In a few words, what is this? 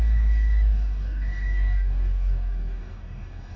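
car engine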